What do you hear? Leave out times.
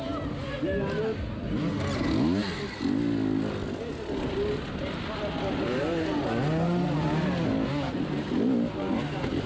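Two-stroke enduro motorcycle engine at race pace, its pitch rising and falling constantly as the throttle is opened and shut.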